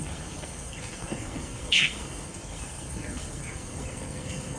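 Songbirds calling: one short, sharp chirp about two seconds in, with fainter scattered chirps over a low steady outdoor background.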